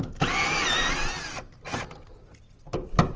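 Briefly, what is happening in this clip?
Cordless drill-driver with a socket spinning off the nuts that hold down a fuel pump module cover, in about six short runs of a whine that rises and falls.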